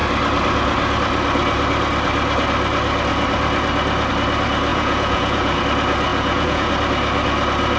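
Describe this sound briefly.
Massey Ferguson MF3070 tractor's diesel engine running steadily while it pulls a loaded boat trailer up a slipway.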